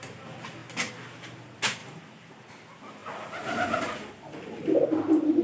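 A dove cooing in low, held phrases from a little past halfway, after two short sharp clicks.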